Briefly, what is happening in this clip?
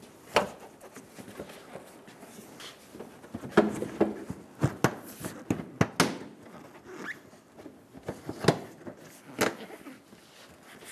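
Plastic front bumper cover of a Toyota Camry being hooked around the fender and pressed into place by hand: irregular clicks and knocks of plastic, with some rustling handling noise.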